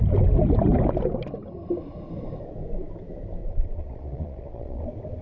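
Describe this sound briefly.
Scuba regulator breathing heard underwater.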